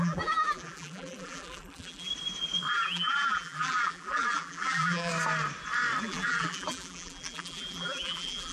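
A goat bleating: a short call about half a second in, then a long, quavering bleat that pulses about twice a second from about two and a half to six and a half seconds in.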